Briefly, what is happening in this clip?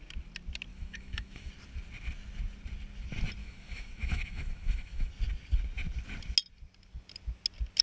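Irregular low thumps and rumble from a body-worn action camera jostled as its wearer moves about, with scattered clicks and a faint steady hum in the background.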